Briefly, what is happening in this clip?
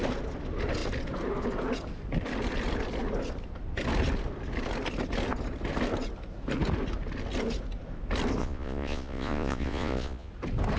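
Mountain bike riding down a dirt trail: wind buffeting the camera microphone in a steady low rumble, with tyre noise and rapid knocks and rattles as the bike runs over rough ground.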